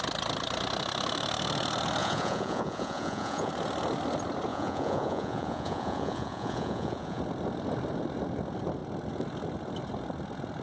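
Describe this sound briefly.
1989 Massey Ferguson 1035 tractor's three-cylinder diesel engine running steadily under load while pulling a tine cultivator through ploughed soil.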